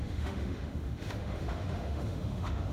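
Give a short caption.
Empty log cars of a freight train rolling past at a grade crossing: a steady low rumble of steel wheels on rail, with frequent sharp clacks as the wheels cross rail joints.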